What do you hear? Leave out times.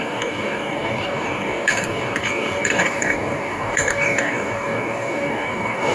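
A metal fork clinking and scraping against a small ceramic bowl of lomi noodle soup while noodles are lifted out, in scattered clusters of sharp clinks.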